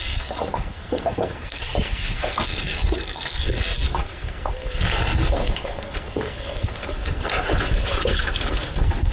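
A hooked largemouth bass being reeled in on a spinning reel, splashing at the surface beside the boat about five and a half seconds in, with scattered clicks and handling noise over a low wind rumble on the microphone.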